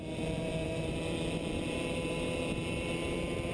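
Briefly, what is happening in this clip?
100cc two-stroke go-kart engine under acceleration.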